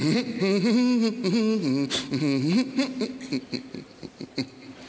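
A man's wordless vocal noises. For about three seconds the pitch slides up and down, then it goes quieter, and a steady held note comes near the end.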